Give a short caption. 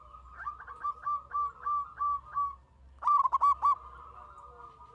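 Local zebra dove (perkutut) singing.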